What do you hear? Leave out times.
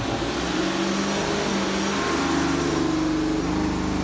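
Modified Chevrolet LS1 V8 (CNC-ported heads, COMP cam, FAST intake and throttle body) in a Gen 4 Camaro, run under load on a chassis dyno.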